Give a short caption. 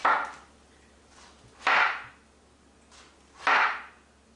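A chef's knife slicing through a peeled pineapple, each cut ending in a knock on a wooden chopping board.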